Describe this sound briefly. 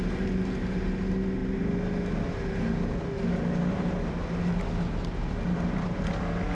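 SN95 Ford Mustang engine under hard acceleration on an autocross course, heard from inside the cabin. The revs climb and fall repeatedly.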